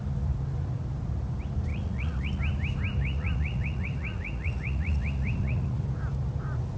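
A bird trilling: a rapid run of short downward-sliding notes, about four or five a second, lasting about four seconds. A steady low rumble runs underneath.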